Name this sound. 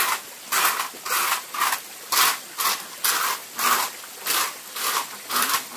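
rake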